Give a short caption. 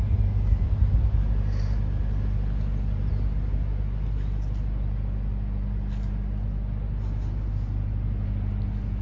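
Steady low hum and rumble of city background noise, with a few faint clicks now and then.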